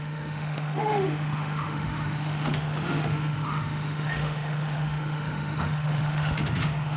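Electric oven's convection fan running with the door open: a steady hum, with a few light clicks and knocks.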